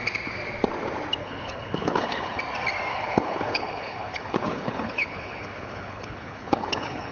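Tennis rally on a hard court: racquets striking the ball back and forth as sharp pops, mixed with short high squeaks of shoes on the court.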